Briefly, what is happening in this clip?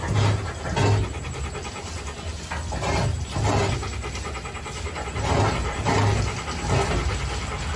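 Rottweiler panting with its tongue out, a rhythmic run of quick breaths.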